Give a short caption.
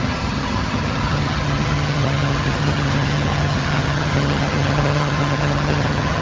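Branson 4520 tractor's diesel engine running steadily as the tractor drags a box blade over dirt.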